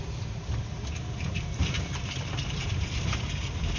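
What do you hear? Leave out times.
Inside a moving car's cabin: steady low engine and road rumble.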